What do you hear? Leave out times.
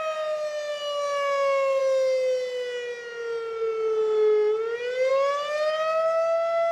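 Federal Signal RSH-10 Thunderbeam electromechanical rotating siren sounding its attack signal, one loud pitched tone.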